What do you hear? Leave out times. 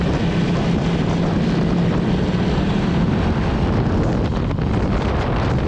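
Aprilia RSV4 RF's V4 engine running hard at track speed, mixed with heavy wind noise on the microphone.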